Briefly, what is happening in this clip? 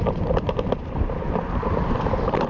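Wind rushing over an action camera's microphone on a moving bicycle.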